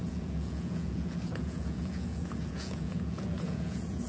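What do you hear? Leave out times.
Steady low machine rumble, with light clicks and rustles from product boxes and a padded mailer being handled.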